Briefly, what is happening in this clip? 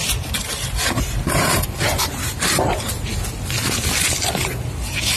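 Digging up potatoes with gloved hands and a garden fork in soil topped with wood-chip mulch.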